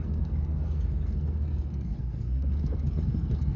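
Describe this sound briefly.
Jeep Cherokee XJ's engine running while driving a rough dirt trail, heard from inside the cabin; its pitch rises and falls over and over as the throttle comes on and off. Many short knocks and rattles from the bumpy ride come through the body.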